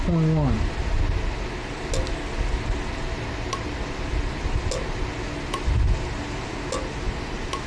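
Automotive horn relay on the bench clicking about six times at irregular intervals as its electromagnetic coil is switched on and off: the click of a working relay.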